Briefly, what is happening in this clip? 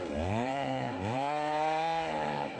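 Chainsaw idling.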